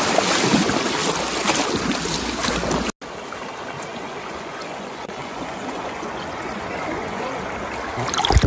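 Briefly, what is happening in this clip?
Shallow stream running over a pebbly bed, a steady babble of moving water.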